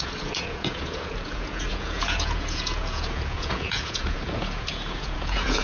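Eating sounds: wet chewing and mouth noises as momos and chowmein are eaten, with forks and spoons clicking against ceramic plates many times, over a steady low hum.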